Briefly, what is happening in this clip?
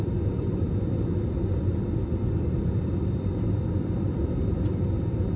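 Steady low rumble of a jet airliner's engines and airflow heard inside the cabin, with a faint steady whine on top.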